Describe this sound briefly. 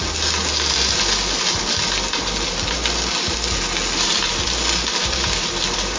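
Sliced onions sizzling steadily as they sauté in a hot stainless steel pot.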